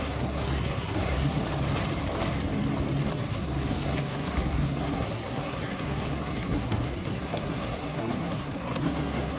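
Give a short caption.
Steady churning of a stainless steel calf milk mixing tank, its agitator running as milk replacer powder is poured in, with scattered clicks.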